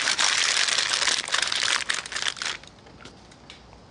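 Aluminium foil crinkling as gloved hands fold and press it tightly around a turkey breast to wrap it. The crinkling stops a little under three seconds in.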